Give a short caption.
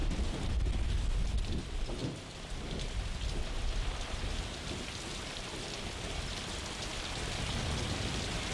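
Heavy rain and strong winds of a severe thunderstorm, a continuous dense rush.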